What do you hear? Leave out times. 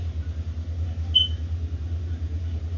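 A steady low hum in the background.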